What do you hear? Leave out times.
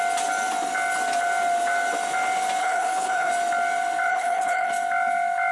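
Level-crossing warning bell ringing over and over without a break while an Alishan Forest Railway diesel-hauled train passes.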